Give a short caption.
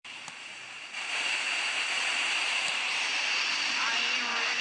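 FM radio receiver tuned to 106.9 MHz, hissing with static.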